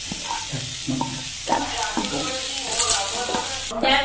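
Freshly fried cabbage sizzling in a hot non-stick kadhai while a wooden spatula stirs and scrapes it out of the pan, a steady hiss with scattered scrapes and knocks. The sizzle cuts off about four seconds in.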